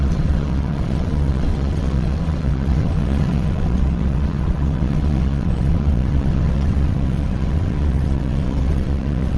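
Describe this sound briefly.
Car engine and tyre noise heard from inside the cabin at steady highway speed: an even, low hum that does not change.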